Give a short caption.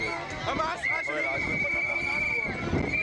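A whistle blown in long trilling blasts over a crowd of shouting voices.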